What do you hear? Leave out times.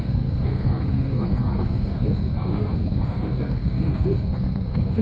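Steady low outdoor rumble of wind on the microphone, with faint distant voices and a few faint clicks.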